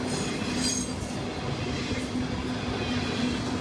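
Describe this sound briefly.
Florida East Coast freight train's autorack and intermodal cars rolling past a grade crossing: a steady rumble of steel wheels on rail with clicking over the joints and occasional wheel squeals. Under it, the crossing bell rings as a steady pulsing tone.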